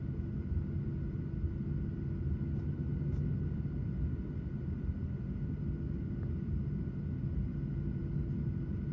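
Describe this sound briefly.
Steady cabin noise of a jet airliner on the ground with its engines idling: an even low rumble with a couple of steady hums and a thin, high whine, unchanging in loudness.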